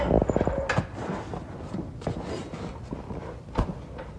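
Scattered metal clicks, knocks and scraping as a pickup's transfer case, just cracked open from the transmission, is handled and worked loose by hand. There is a short rattle at the start and a sharp knock a little before the end.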